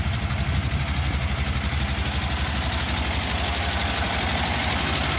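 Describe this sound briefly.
1951 Cadillac Series 62's 331 V8 idling steadily, unrestored and running for the first time in 25 years, with two cylinders down on compression from excess valve clearance.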